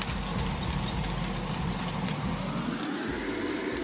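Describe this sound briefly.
Food sizzling in a hot wok as ingredients are tipped in and stirred, with light clinks of a utensil against the pan.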